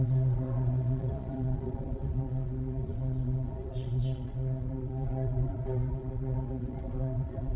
112台灣台北市北投區學園路1號國立臺北藝術大學圖書館 - the sound around the pond
the pipe in water (recorded in a part which above the water)